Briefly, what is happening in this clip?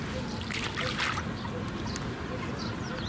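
Water trickling and lapping among reeds, with small birds chirping throughout.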